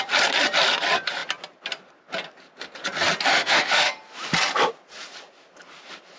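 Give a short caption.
Japanese pull saw cutting into a wooden log, deepening the ring of stop cuts around a mallet handle.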